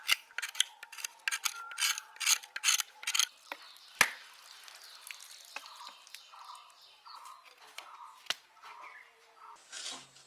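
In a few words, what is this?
machete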